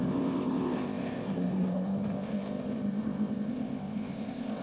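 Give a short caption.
Engines of several autocross race cars running hard together on a dirt track, their overlapping notes rising and falling as the drivers accelerate and lift through the corners.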